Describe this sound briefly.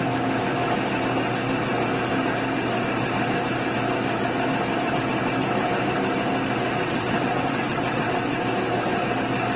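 Metal lathe running steadily, its headstock gears giving a constant whine, while the carriage takes a long turning cut along a bar held in the chuck.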